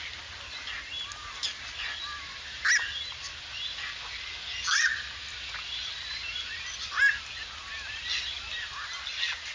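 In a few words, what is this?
heron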